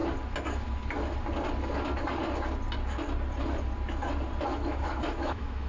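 Steel spoon stirring and scraping scrambling eggs against a metal kadai: repeated scrapes and clicks that stop a little before the end, over a steady low hum.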